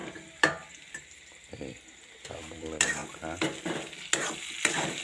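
Sliced potatoes sizzling as they fry in oil in a metal pan while a metal spoon stirs them, scraping and knocking against the pan in several sharp strokes.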